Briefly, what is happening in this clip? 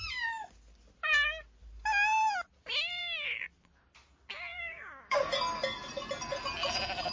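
A series of animal calls.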